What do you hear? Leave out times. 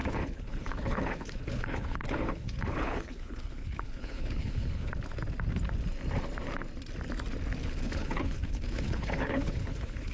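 Mountain bike clattering and rattling over rocks on a fast descent: rapid, irregular knocks from the tyres, chain and frame over a steady low rumble.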